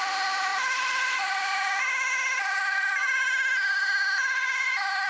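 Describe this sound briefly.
Two-tone sirens of emergency vehicles, several sounding at once, each switching between a high and a low note.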